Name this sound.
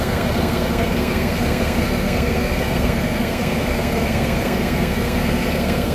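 truck engine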